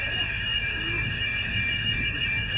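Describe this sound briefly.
A steady high-pitched alarm tone sounds without a break, over a low rumble.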